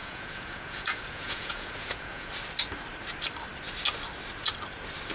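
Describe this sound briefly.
Paper napkin rustling and crinkling as hands are wiped with it, with a few sharp crackles.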